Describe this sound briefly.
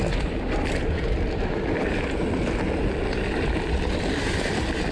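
Mountain bike riding a dirt trail: steady tyre rumble with frequent clicks and rattles from the bike, and wind noise on the action camera's microphone.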